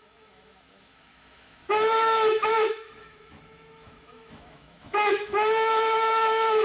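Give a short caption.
Steam locomotive whistle, most likely Norfolk & Western 4-8-0 No. 475's, sounding a series of long and short blasts on one steady pitch. Before the first blast there is a brief stretch of steady running noise from the moving train.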